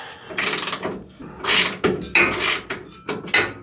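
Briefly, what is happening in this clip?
Socket ratchet wrench clicking as it backs the nut off the upper rear shock-absorber bolt, in a few separate bursts.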